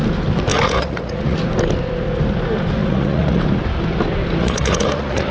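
City street traffic noise with a steady low hum as an electric trolleybus runs close by, broken by a few sharp clicks and rattles, one about a second in and a quick cluster near the end.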